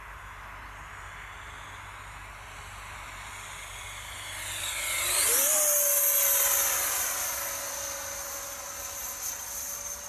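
Electric ducted-fan (impeller) whine of a Sebart Mini MB-339 model jet making a fly-by. It builds to its loudest about six seconds in, then fades as it passes. A high whistle drops in pitch after the peak.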